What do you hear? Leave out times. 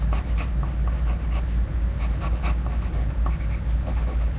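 Pencil scratching on paper in short, irregular strokes while drawing, over a steady low hum.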